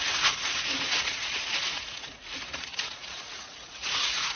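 Pink tissue paper crinkling and rustling as hands unwrap it, louder for a moment near the end.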